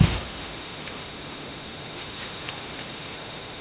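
A chess piece set down on the board with a soft thump just after the start, then quiet room tone with a faint steady high-pitched tone and one small tick later on.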